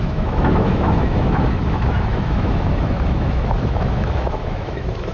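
Jeep engine running at low speed as the Jeep crawls up onto a boulder, with wind buffeting the microphone as a steady low rumble.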